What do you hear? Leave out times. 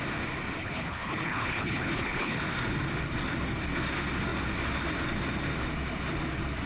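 Wind buffeting a helmet-mounted camera's microphone while riding a 2011 Honda VFR800 VTEC motorcycle, with the V4 engine's steady low drone underneath.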